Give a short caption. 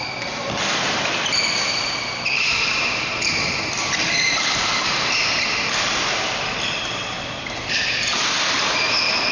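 Badminton rally on an indoor court: sports shoes squeak again and again on the court floor as the players move, with sharp racket strikes on the shuttlecock, in a large echoing hall.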